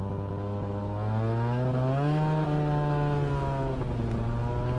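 Peugeot Jetforce scooter's 50 cc two-stroke engine, with an open air filter, pulling away under throttle. Its note rises over the first two seconds or so, then holds steady.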